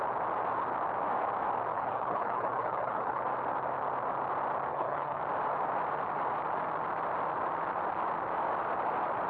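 Steady wind rush buffeting the microphone of a motorcycle riding at road speed, with a faint, even engine hum underneath.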